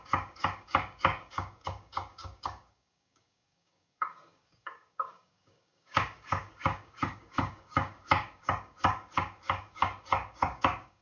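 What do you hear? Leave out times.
Kitchen knife chopping kohlrabi into strips on a wooden cutting board.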